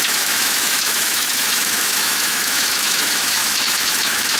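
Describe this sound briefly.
John Deere 790 compact tractor's three-cylinder diesel running under load with its Bush Hog BH215 rotary cutter spinning and chopping briars and brush: a steady mechanical noise with a held whine and frequent short cracks and snaps.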